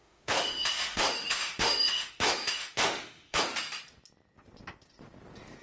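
Six pistol shots from a Glock about 0.6 s apart, most followed by the ringing of struck steel plates on a six-plate rack. One of the six shots misses. Near the end there are only faint small clicks.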